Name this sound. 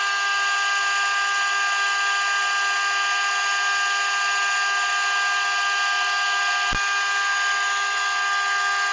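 metal lathe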